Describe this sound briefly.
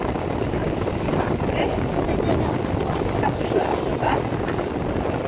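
Steady engine and road noise heard from inside a moving car's cabin.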